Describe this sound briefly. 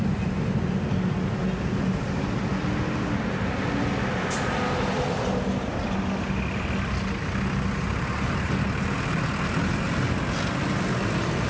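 Highway traffic passing close by: trucks and motorbikes, a steady deep engine and tyre rumble.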